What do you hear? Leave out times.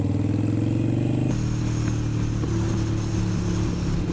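Harley-Davidson V-twin motorcycle engine pulling away and accelerating.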